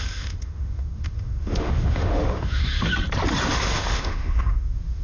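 Wind buffeting the microphone with short rushes of noise, on a kayak while a fish is being fought. Near the end comes a short vocal sound falling in pitch, the loudest moment.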